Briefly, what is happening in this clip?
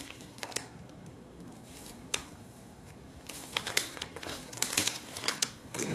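Paper crinkling and rustling in the hands as a gift is unwrapped and its papers are unfolded, in irregular short bursts.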